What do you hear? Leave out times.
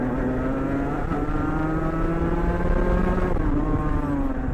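Rotax Mini Max 125cc two-stroke kart engine, heard on board at full race pace. Its pitch climbs steadily as the kart accelerates and drops back each time it slows for a corner, several times over.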